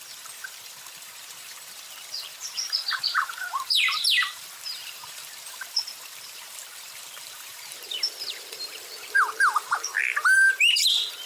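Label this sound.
bird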